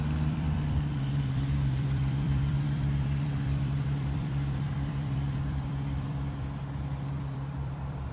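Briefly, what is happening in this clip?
Engine noise from a nearby motor vehicle.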